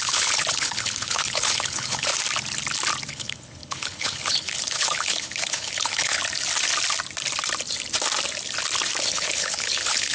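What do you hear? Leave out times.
Hands scooping and squeezing wet powdered charcoal in a basin of water, the slurry pouring and trickling back in with sloshing and many small wet clicks.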